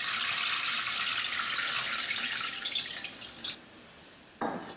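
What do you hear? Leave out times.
Sugar syrup poured off orange segments through a stainless-steel strainer insert into a pot below.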